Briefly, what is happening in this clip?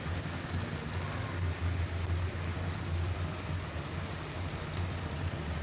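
Steady hissing noise with a low hum under it.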